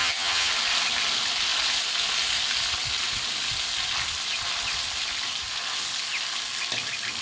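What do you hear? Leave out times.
Raw minced meat sizzling in hot ghee in a steel karahi, just added and beginning to brown.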